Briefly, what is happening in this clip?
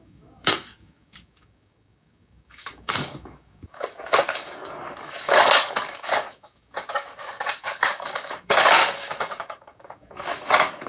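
Plastic toy blasters being handled and reloaded.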